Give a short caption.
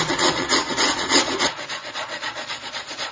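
Cucumber pieces being grated on a handheld metal grater.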